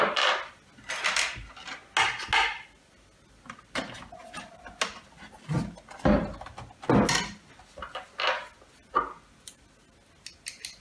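Plastic case of a FitBit Aria scale clicking, snapping and scraping as its halves are pried apart with wooden chopsticks wedged into the seam. Short sharp snaps come irregularly, the loudest two close together about six and seven seconds in.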